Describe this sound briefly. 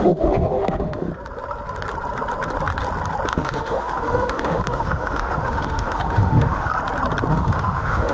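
Sea water sloshing and splashing around a waterproof action camera as a swimmer in fins wades in and goes under.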